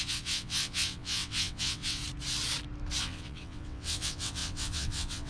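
Sandpaper rubbed by hand in quick back-and-forth strokes, about five a second, over the surface of a sailboat's outboard rudder. The strokes break off for about a second near the three-second mark, then resume.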